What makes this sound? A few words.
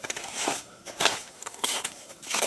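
footsteps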